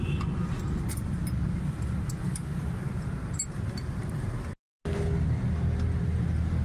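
Scattered light metallic clinks of hand tools over a steady low vehicle rumble, with a brief complete dropout about four and a half seconds in.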